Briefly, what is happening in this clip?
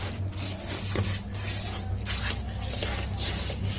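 A bare hand rubbing and squishing a soft creamed butter, sugar and oil paste against the sides of a glazed bowl, with faint repeated smearing strokes.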